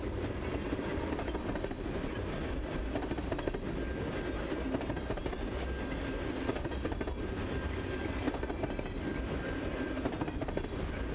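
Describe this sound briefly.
Freight train of tank cars rolling past close by: a steady rumble of steel wheels on the rails with a running clickety-clack.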